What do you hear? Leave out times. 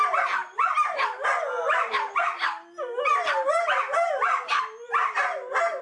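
Several dogs howling together in wavering, overlapping tones, mixed with short barks and yips.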